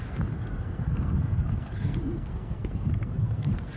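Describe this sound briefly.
Wind buffeting the camera's microphone: an uneven low rumble.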